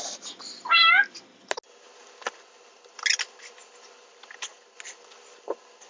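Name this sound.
cat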